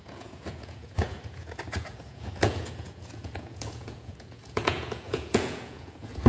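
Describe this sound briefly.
Cardboard box being handled and opened: irregular knocks, thumps and rustles.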